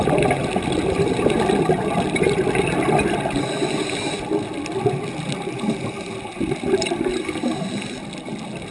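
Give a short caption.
Underwater scuba breathing: a diver's regulator exhaust bubbling and gurgling in three long surges of exhaled bubbles, with quieter spells between them while the diver inhales.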